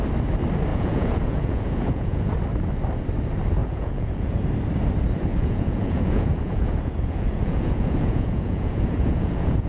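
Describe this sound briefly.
Steady low wind buffeting and tyre rumble on the microphone of a camera mounted on a moving BMW i3s electric car, with no engine note.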